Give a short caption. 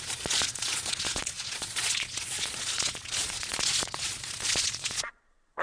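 Leaves and twigs crackling and tearing in irregular snaps as giraffes pull browse from a hanging bundle of leafy branches.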